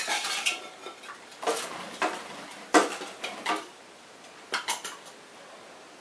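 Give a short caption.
Male house sparrow pecking and fluttering at its own reflection in the glass face of a wall clock, attacking it as a rival.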